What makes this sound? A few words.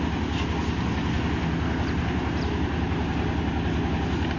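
engine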